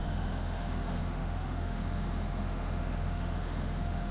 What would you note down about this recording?
Bangkok, Chao Phraya River, on a boat.